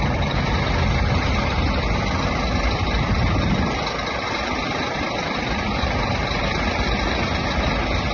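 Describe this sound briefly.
Scania P380 tow truck's diesel engine running steadily.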